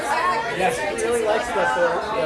Broadway St., Boulder, CO - Woodbar Speakeasy
This is an upload of the Speakeasy in Boulder Colorado on the Hill